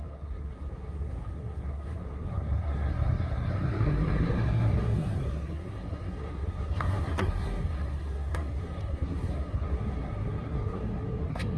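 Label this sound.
engine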